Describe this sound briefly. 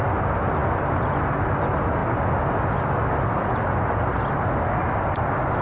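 Boeing 737 jet engines running steadily at low taxi power, a constant low rumble with a broad hiss above it.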